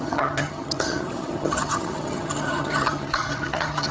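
Irregular light clicks and knocks of plastic and stainless steel kitchen parts being handled: a food-processor grating disc is set into a steel mixer jar and the clear plastic lid is picked up.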